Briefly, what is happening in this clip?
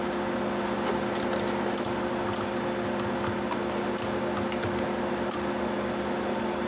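Typing on a laptop keyboard: irregular, scattered key clicks as code is entered, over a steady low hum.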